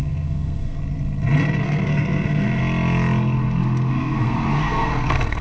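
Cadillac CTS-V's V8 heard from inside the cabin, running steadily at first, then revving hard about a second in as the car launches down the drag strip. Its note climbs in pitch as it accelerates.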